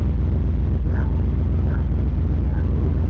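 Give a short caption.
Race truck's engine running, a loud, steady low rumble that overloads the microphone and comes out distorted and muffled, like a tuba played underwater.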